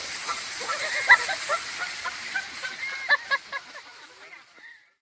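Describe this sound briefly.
Canada geese honking repeatedly in short calls as they chase.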